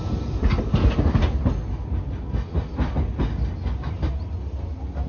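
Hiroshima Electric Railway 800-series streetcar passing close and pulling away, its wheels clacking on the rails over a low rumble. The clatter fades as it recedes.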